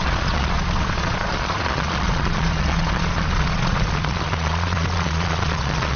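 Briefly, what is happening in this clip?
Heavy rain falling steadily, an even, dense hiss with a steady low rumble underneath.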